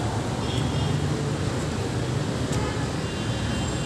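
Steady low rumble of road traffic: cars and other vehicles running and passing on a busy city street.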